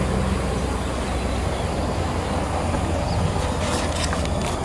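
Steady outdoor background noise with a low rumble, and a few sharp footstep clicks on a hard floor in the second half.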